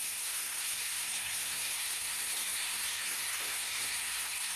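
Onions, peas and green chillies sizzling in hot oil in a kadhai as boiled noodles are tossed in: a steady frying hiss that drops sharply just before the end.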